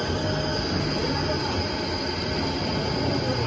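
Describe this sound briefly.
Wood shredding machinery and a belt conveyor running continuously, as shredded wood chips stream off the belt onto a pile. A steady mechanical din with a thin high whine.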